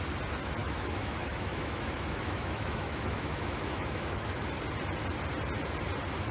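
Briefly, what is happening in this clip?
Steady rushing noise of wind and water aboard a boat under way, unbroken and even in level, heaviest in the low end.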